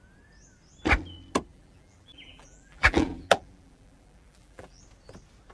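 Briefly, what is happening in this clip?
Arrows shot from a bow and striking a target: four sharp knocks in two close pairs.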